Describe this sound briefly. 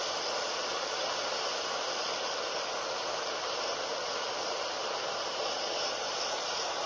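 Propane stove burner running with a steady, even hiss.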